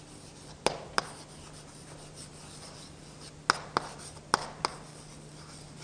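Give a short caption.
Chalk writing on a blackboard, heard faintly: about seven short, sharp taps and clicks of the chalk against the board, several of them in quick pairs.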